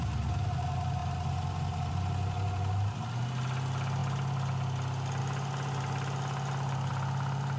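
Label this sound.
car engine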